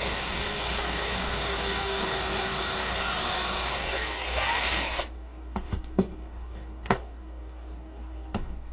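Small electric drill running steadily as it drills out the rivet of a diecast toy car. Its pitch rises briefly before it cuts off about five seconds in, and a few sharp clicks and knocks follow.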